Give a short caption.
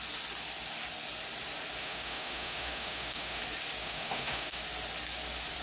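Beef cubes and freshly added diced onion sizzling in hot oil in a stainless steel frying pan over medium-high heat: a steady frying hiss with scattered sharp crackles.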